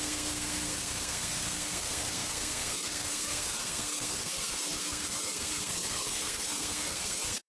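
TV static: a steady hiss of white noise with a faint low hum, cutting off suddenly near the end.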